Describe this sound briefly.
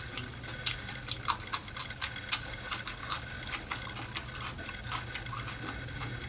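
Close-miked wet chewing and lip-smacking of a mouthful of chicken qorma.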